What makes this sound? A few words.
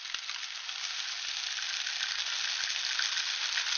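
hiss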